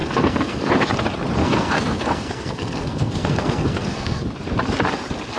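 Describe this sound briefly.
Wind rushing over the camera microphone and mountain bike tyres rolling over dirt and leaf litter on a fast singletrack descent, with a steady clatter of small knocks and rattles from the bike.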